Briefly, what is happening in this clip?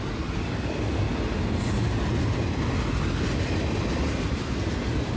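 Double-stack intermodal freight train's well cars rolling steadily past, steel wheels running on the rails.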